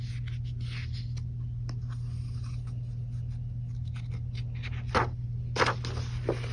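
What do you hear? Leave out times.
Paper rustling as coloring-book pages are handled and turned, in several soft swishes.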